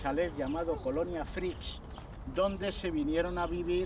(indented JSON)
{
  "title": "Adelfas, Madrid, Madrid, Spain - Pacífico Puente Abierto - Transecto - 02 - Calle Seco",
  "date": "2016-04-07 18:50:00",
  "description": "Pacífico Puente Abierto - Transecto - Calle Seco",
  "latitude": "40.40",
  "longitude": "-3.67",
  "altitude": "607",
  "timezone": "Europe/Madrid"
}